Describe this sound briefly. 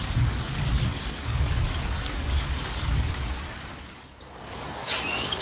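Steady hiss of rain with faint bird chirps.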